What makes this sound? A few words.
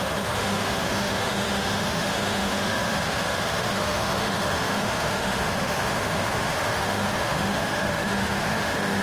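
diesel generator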